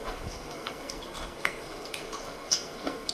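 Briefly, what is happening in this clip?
Close-up eating sounds of cooked prawns: small clicks and crackles of shell and wet sucking as meat is drawn out of legs and shell pieces.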